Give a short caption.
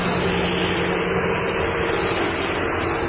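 Steady outdoor hiss with a low hum, picked up by a police body camera's microphone beside a parked car.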